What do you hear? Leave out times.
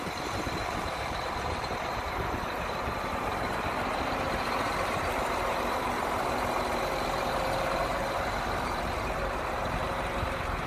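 John Deere 8310R tractor's six-cylinder, 9-litre twin-turbo diesel engine running steadily.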